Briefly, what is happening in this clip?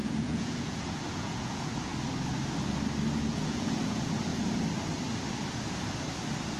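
Steady rushing outdoor noise of wind on the microphone over choppy river water, with a fluctuating low rumble.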